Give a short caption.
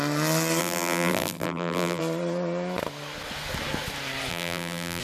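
Rally cars at full throttle on a tarmac stage. A Renault Clio rally car accelerates hard, its revs climbing through two quick upshifts, and the sound cuts off suddenly.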